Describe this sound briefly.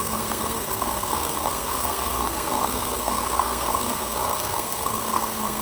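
NEMA17 stepper motor driving a 3D-printed 50:1 compound planetary gearbox: a faint whir from the printed gears.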